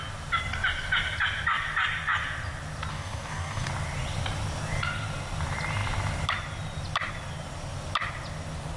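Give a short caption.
Turkey calling.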